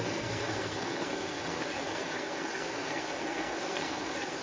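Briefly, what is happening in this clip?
Blended fresh tomato frying in oil in a cooking pot, bubbling steadily.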